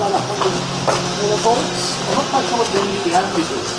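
Steady low hum of large outdoor electrical machinery, the enclosed motor-generator sets that power the transmitters, with a few footsteps on concrete.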